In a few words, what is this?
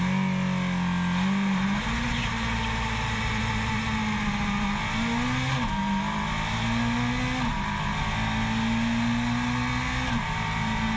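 race car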